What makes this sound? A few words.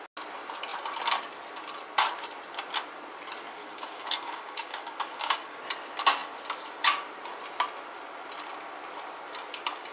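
screwdriver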